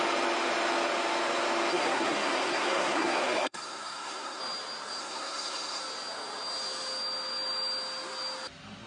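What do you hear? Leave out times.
Vacuum cleaners running, one after another.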